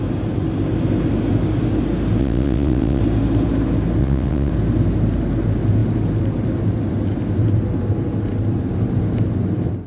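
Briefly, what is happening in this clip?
Turbocharged Pontiac Fiero accelerating hard.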